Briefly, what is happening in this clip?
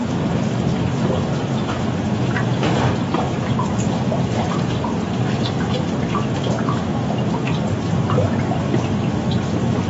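Steady rain falling, with many separate drips of water ticking close by.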